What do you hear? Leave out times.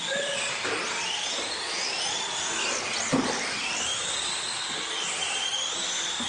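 Several small electric radio-controlled model cars racing together, their motors whining high and overlapping, each pitch rising and falling as the cars accelerate and slow through the corners.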